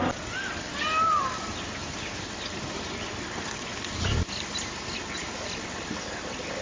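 A loud mix of sound cuts off abruptly just after the start, leaving faint background. About half a second in comes one short, high animal call that rises and falls in pitch. A brief low rumble with a few clicks follows about three and a half seconds in.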